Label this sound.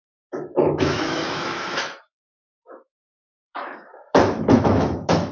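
drill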